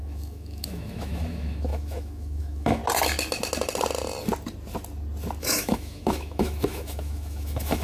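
Handling noises from small objects in a cardboard box: scattered clicks, knocks and scraping. About two and a half seconds in comes a loud burst of rapid rattling clicks lasting over a second. A steady low hum runs underneath.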